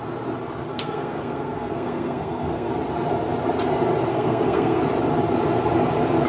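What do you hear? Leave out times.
Gas forge running with a steady rumbling rush.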